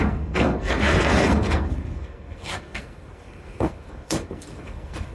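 Scraping and rustling of metal parts and tools being handled and set down for about two seconds, then scattered light clicks and knocks.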